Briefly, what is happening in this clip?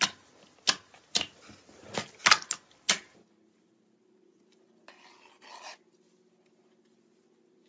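Hand pressing and squeezing foamy, bubble-filled slime: dense crackling and fizzing in repeated bursts.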